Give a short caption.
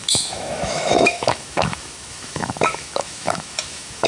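Close-miked sips and swallows of water from a glass, with small wet mouth clicks, ending in a loud breathy exhale after the glass is lowered.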